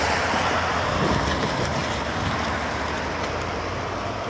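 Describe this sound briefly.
Street traffic.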